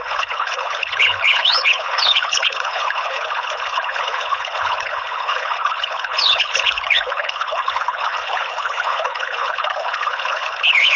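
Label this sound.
thrush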